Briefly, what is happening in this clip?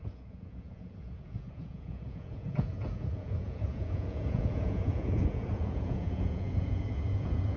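JR Kyushu YC-1 series diesel-electric hybrid railcar pulling into the station: low rumble and wheel clatter build up, with high brake and wheel squeal as it slows.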